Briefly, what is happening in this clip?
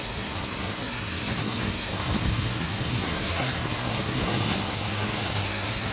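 Steady outdoor ambience.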